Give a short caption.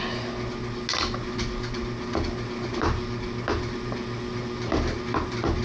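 Light, irregular clicks and taps, about nine of them, from a plastic spoon and bowl being handled while mixing fluffy slime, over a faint steady hum.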